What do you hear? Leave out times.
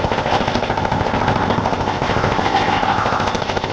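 Robinson R44 Clipper II helicopter running steadily as it lifts off and climbs away, its Lycoming IO-540 six-cylinder fuel-injected piston engine and main rotor at take-off power.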